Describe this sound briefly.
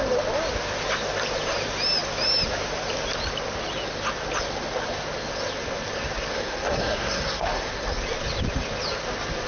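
Outdoor waterhole ambience: scattered short bird chirps over a faint steady background hiss.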